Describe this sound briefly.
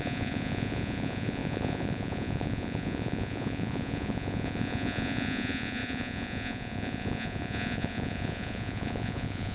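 Onboard sound of a Triumph Speed Triple R 1050's three-cylinder engine running under way at a fairly steady pitch, with wind rushing over the microphone.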